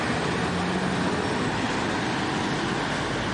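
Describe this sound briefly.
Articulated lorries' diesel engines running as they pull round a roundabout one after another, their engine notes shifting up and down over steady tyre and traffic noise.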